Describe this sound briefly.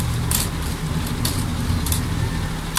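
Small clicks and ticks of a precision screwdriver turning screws into a laptop's bottom panel.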